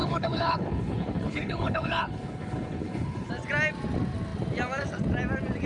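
Motorcycle engine running and wind rush while riding, a steady low rumble, with several short bursts of voices over it.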